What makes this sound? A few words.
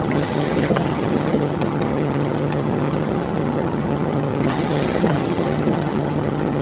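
windshield wiper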